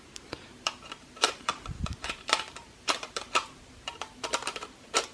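Irregular string of small sharp clicks and taps as a 16 mm lens is handled and fitted onto a Zenmuse X7 camera's lens mount, with one dull knock about one and a half seconds in.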